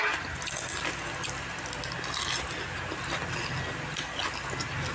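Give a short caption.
Close-up eating sounds: people chewing crispy fried chicken skin and fried lumpia.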